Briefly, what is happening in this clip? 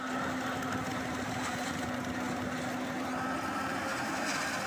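Massey Ferguson 385 tractor's four-cylinder diesel engine running steadily under load, driving a front-mounted silage harvester that cuts and chops standing maize.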